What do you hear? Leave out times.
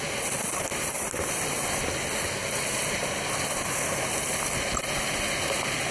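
Handling noise from a handheld camera being carried along a path.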